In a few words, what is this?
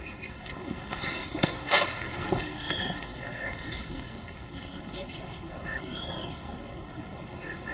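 outdoor ambience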